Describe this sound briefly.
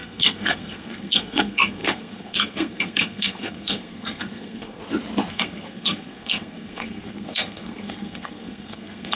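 Close-up eating sounds.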